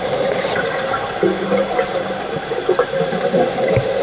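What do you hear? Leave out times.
Underwater bubbling and gurgling from scuba divers' exhaled air.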